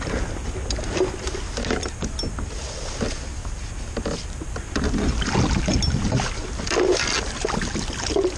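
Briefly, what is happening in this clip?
A striped bass being fought alongside a plastic kayak and scooped into a landing net.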